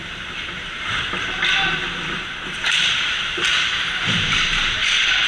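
Ice hockey rink sounds: skate blades scraping and hissing on the ice, with a few sharp cracks of sticks and puck, the loudest about a third of the way through, and a dull thud later on.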